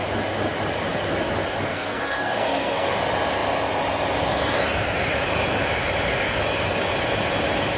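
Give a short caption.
Handheld hair dryer blowing steadily on long wet hair.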